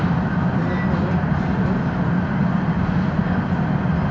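Steady low-pitched noise of a glassblowing hot shop: gas-fired glory hole furnaces burning and the overhead exhaust hoods running, at an even level throughout.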